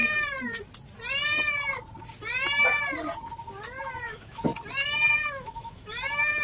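A cat meowing over and over: about six meows, each rising and then falling in pitch, roughly a second apart.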